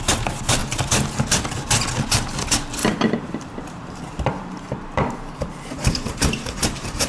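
Half a head of white cabbage rubbed back and forth over the blades of a wooden hand cabbage shredder, cutting it into fine shreds. It makes a run of short strokes, about three a second. The strokes thin to a couple of single ones a little past the middle, then pick up again.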